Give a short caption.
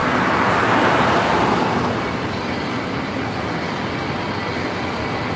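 Road traffic on a city street: vehicles passing by, each rising and falling in tyre and engine noise. There are three pass-bys.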